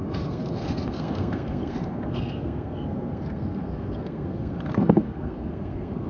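Steady wash of ocean water around a fishing kayak, with scattered light knocks and a short louder sound about five seconds in.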